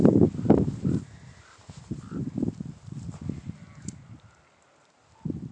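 Irregular low thuds and rumbling from footsteps and the handheld camera knocking about as it is carried across dry pasture ground. They come in clusters, go quiet for a moment about five seconds in, then start again near the end.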